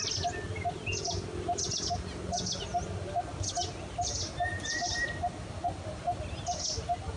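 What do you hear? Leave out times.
Outdoor birdsong.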